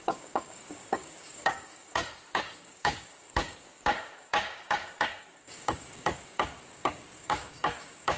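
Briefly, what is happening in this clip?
Hammer blows on a wooden brace being fitted into a timber frame.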